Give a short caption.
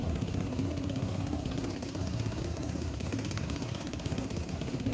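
Engine of a wooden river passenger boat running steadily under way, holding one unchanging pitch throughout.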